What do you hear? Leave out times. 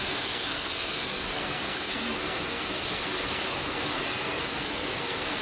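Steady loud machine noise with a high hiss that comes and goes.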